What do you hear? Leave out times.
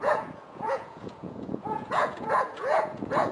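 Dogs barking and yipping, many short barks in quick, overlapping succession.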